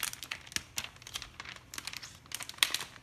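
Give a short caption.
Thin plastic protective film being peeled off an iMac's glass screen, crinkling and crackling in irregular bursts.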